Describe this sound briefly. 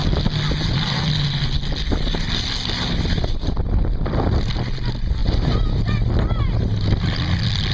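Demolition derby car engines running hard under load, a steady loud drone that shifts in pitch as the locked cars push against each other and a wheel spins in the dirt, with crowd voices.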